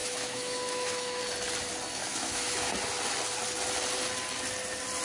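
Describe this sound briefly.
Vacuum cleaner running steadily with a constant motor whine, with scattered small clicks and crackles throughout.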